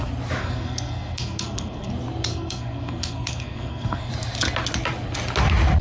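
Scattered sharp plastic clicks and light taps as the pressure washer's white plastic switch housing and its cable are handled, then a louder knock and rustle lasting about half a second near the end.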